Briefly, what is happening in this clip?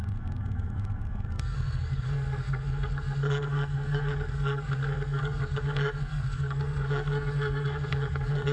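1982 GMC 3500 crew cab pickup driving at road speed, its engine a steady drone under road noise as heard inside the cab.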